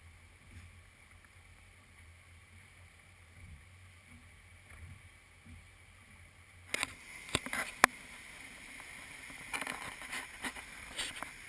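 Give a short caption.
Low steady rumble of a boat underway, motor and water noise on a deck-mounted camera.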